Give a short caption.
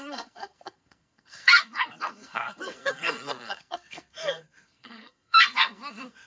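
Toy poodle barking and grumbling in protest at being teased.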